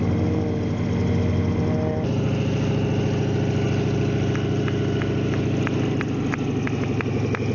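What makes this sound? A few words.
aircraft engine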